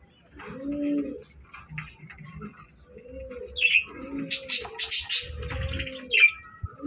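Budgerigars chirping and chattering, with a dense run of high chirps over the second half. Under it a low two-note cooing call repeats about once a second.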